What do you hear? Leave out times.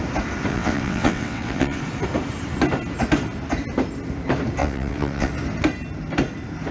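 Pakistan Railways passenger coaches rolling past, their wheels clattering over the rail joints in a continuous run of sharp clicks over a steady low rumble.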